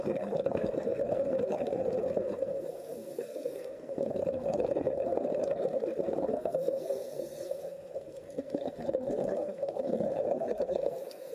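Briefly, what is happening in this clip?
Scuba breathing through a regulator underwater.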